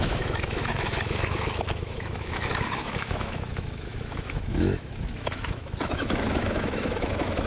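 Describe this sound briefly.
Enduro motorcycle being ridden, its engine running under a steady rough noise, with one short rev rising in pitch late on.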